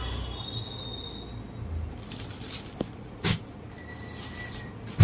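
Handling noise from folded sarees being moved: soft rustles, a short knock about three seconds in, and a louder dull thump near the end.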